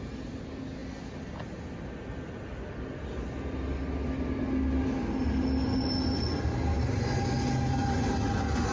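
NJ Transit commuter train rolling past on the platform track, its wheels rumbling on the rails and growing louder from about three and a half seconds in as the electric locomotive at the rear comes by. Steady humming tones join the rumble in the second half, with a thin high-pitched wheel squeal about five and a half seconds in.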